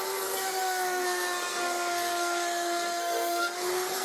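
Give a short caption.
Electric router in a router table running at full speed, a steady high whine, as its bit mills a tenon in a wooden workpiece pushed past it on a tenoning jig.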